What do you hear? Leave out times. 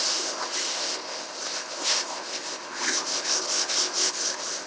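Hand-sanding a cabinet door with an abrasive pad: a quiet, irregular hiss of back-and-forth rubbing strokes, swelling and easing as the pressure changes.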